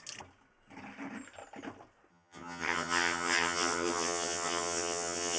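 Water running from a campervan kitchen tap. About two seconds in, it gives way to a steady spray from the shower head, with the hum of the 12 V Shurflo Trailking 7 water pump running underneath to keep the freshly plumbed system pressurised.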